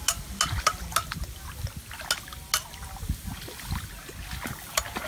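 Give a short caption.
Shallow muddy water sloshing around legs wading through a flooded rice paddy.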